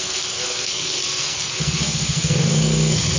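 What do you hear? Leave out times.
String beans in soy sauce sizzle softly in a wok.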